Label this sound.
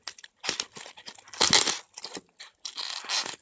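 bubble wrap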